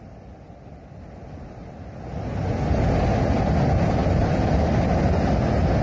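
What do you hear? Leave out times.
Muddy floodwater rushing over a dam spillway and churning below it: a loud, steady rushing noise. The level jumps abruptly a few times.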